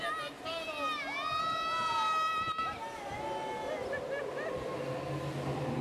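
People screaming and squealing, long high-pitched cries in the first few seconds then shorter ones, over the rush and slosh of water on a river-rapids raft ride.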